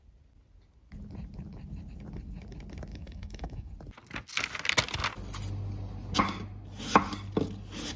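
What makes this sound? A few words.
knife chopping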